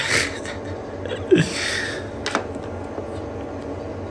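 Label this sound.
breathing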